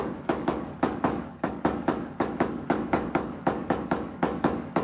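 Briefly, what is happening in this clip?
Paintless dent repair.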